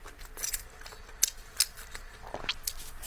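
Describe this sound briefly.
Close-miked eating: biting and chewing soft, saucy skewered food, with many short wet clicks and smacks throughout, over a steady low hum.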